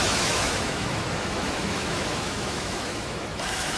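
Steady rushing hiss of wind and sea that slowly fades, with a brighter shift in the noise just before the end.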